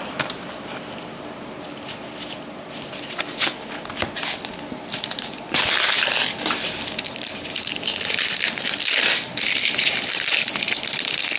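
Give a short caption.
Crinkling and tearing of a trading-card pack wrapper, with cards being handled, in two stretches.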